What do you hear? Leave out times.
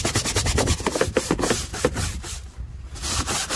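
Blue hand scrub brush scrubbing a wet fibreglass cockpit floor in quick back-and-forth strokes. The strokes come in bursts with short pauses between them.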